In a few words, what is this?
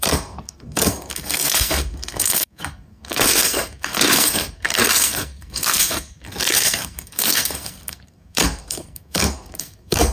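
slime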